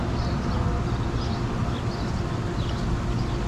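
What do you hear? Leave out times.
Steady rush of a lazy river's moving water, with small birds chirping over it.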